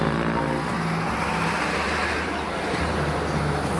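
Road traffic: motor vehicles running and passing, a steady mix of engine and road noise.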